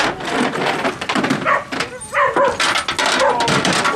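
Many dogs barking over one another, short barks in quick, irregular succession.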